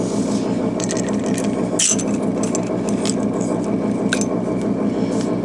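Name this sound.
pipe parts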